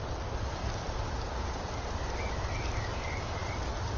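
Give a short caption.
Steady rain falling as an even hiss.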